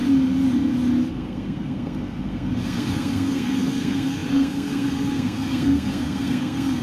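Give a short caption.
Bench polishing machine with dust extraction running, its spinning cloth buff polishing a metal watch bracelet held against it: a steady motor hum with a wavering tone under a rushing hiss.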